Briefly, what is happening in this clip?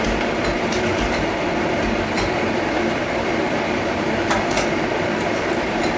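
Steady rushing noise from a pot cooking on the kitchen stove, with a few light clicks of utensils scattered through it.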